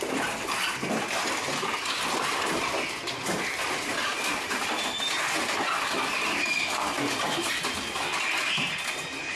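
Many caged small songbirds chattering and chirping together, full of sharp clicks and ticks, with a few short whistled notes about halfway through and near the end.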